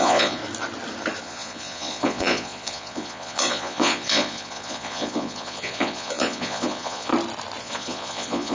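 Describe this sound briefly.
Raw mutton pieces sizzling in hot oil with onions and green chillies, a loud, even hiss that slowly fades.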